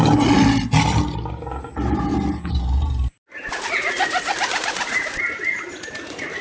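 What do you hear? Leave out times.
A flock of domestic pigeons cooing.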